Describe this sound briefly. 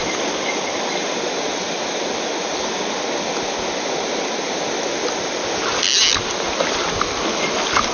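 A mountain stream rushing steadily over a rocky riffle.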